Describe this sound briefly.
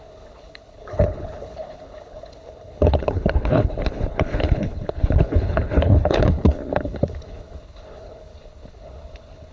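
Water sloshing and splashing heard underwater.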